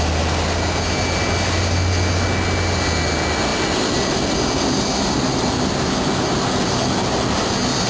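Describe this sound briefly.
Steady jet aircraft engine noise on an airport apron: an even rush with a high, steady whistle and a low hum.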